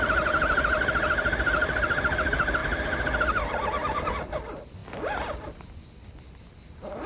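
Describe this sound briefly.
Electric motor and gear drivetrain of an Axial SCX10 RC scale crawler whining as it drives, with a fast wobble in pitch.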